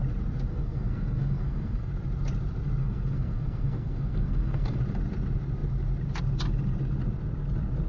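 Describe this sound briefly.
Outboard motor of a 2002 Carolina Skiff running steadily.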